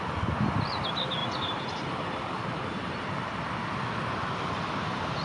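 A small songbird sings a short twittering phrase of high, quick up-and-down notes about half a second in, and again near the end. Under it is a steady outdoor background hiss.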